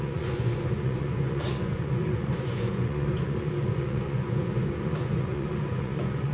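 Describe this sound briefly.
Kitchen range hood exhaust fan running steadily with a low hum.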